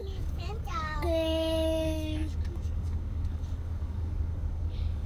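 A child's voice inside a car: a few short vocal sounds, then one steady sung note held for just over a second, all over the constant low rumble of the car cabin. For the last few seconds only the cabin rumble remains.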